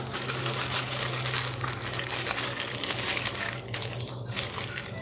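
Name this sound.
plastic bag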